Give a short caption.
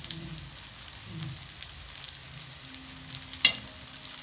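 Meat patties frying in a little oil in a stainless steel pan: a steady soft sizzle broken by a few sharp pops of spitting fat.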